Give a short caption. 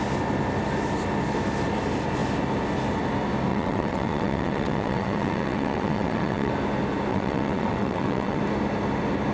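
Fire engine's engine and pump running steadily to supply a hose line: a loud, unbroken mechanical drone with constant whining tones.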